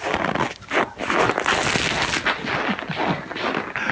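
Boiling water flung from a saucepan into air far below freezing, flash-freezing into a cloud of ice fog: a rushing hiss with many small crackles and crunches, building from about a second in.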